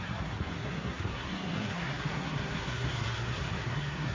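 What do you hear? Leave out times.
Road traffic: a steady low rumble of motor vehicles running past on the street.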